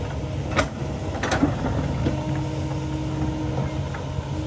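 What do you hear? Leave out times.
Kobelco hydraulic excavator's diesel engine running steadily at working revs.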